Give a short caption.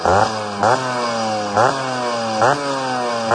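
Two-stroke Vespa scooter engine fitted with a 144 cc Quattrini kit, swelling and fading as it is ridden along the road.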